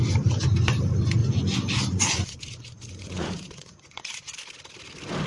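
Sandpaper scraping back and forth on a blender motor's armature shaft, sanding off the corrosion that made the motor hard to turn; a series of short dry strokes. A passing road vehicle's engine rumbles under it at first and fades out about two and a half seconds in.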